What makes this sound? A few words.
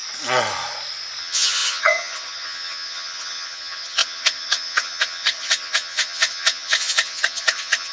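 clapping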